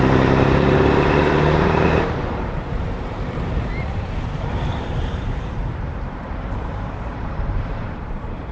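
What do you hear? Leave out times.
Bus engine accelerating.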